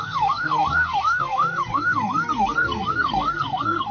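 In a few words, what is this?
siren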